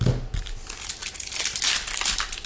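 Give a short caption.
Foil trading-card pack wrappers tearing and crinkling in repeated bursts as packs are opened and the cards handled. About three short knocks come through along the way.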